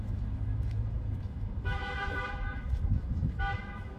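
A car horn honks twice: a held honk of about a second starting about two seconds in, then a short honk near the end, over a low steady rumble of street traffic.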